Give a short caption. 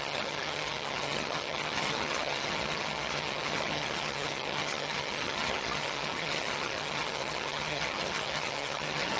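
Fast, high creek water rushing over riffles: a steady, even rush.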